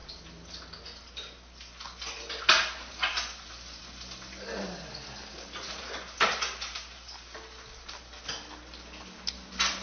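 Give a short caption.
Cooking clatter from a saucepan and utensils on a gas stove as Chapagetti instant noodles are made: scattered sharp clinks and knocks.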